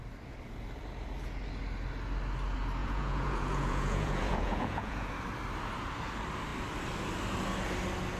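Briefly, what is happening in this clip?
Road traffic: cars passing along a street, the noise swelling and fading several times.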